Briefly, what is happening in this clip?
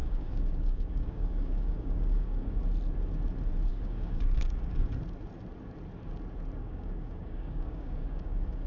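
Road and engine noise inside a moving car's cabin: a steady low rumble of tyres and engine.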